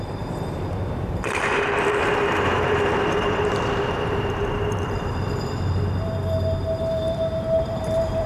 open improvisation session at Teufelsberg on a fine winter day with Patrick, Natasha, Dusan, Luisa and John